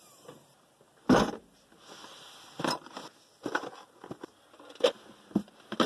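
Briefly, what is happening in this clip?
Irregular thumps, knocks and clatter of gear being set down and shifted in an SUV's cargo area: plastic storage bins and bike parts bumping the floor and sides.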